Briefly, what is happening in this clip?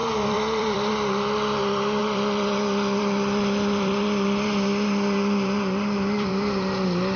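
3.0-litre diesel 4x4 pickup engine running hard under load while pulling a weight-transfer sled.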